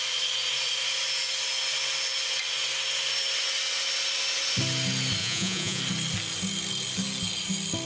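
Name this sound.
mitre saw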